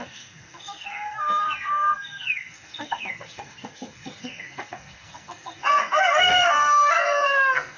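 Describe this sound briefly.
Roosters crowing.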